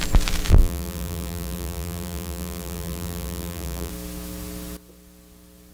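Two sharp clicks, the second louder, then a steady mains hum with light hiss from the record-playback equipment. The hum cuts off abruptly about five seconds in.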